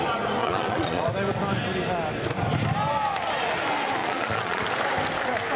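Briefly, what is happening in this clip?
Sports shoes squeaking on a wooden gym floor during play, amid players' shouts and spectators' chatter.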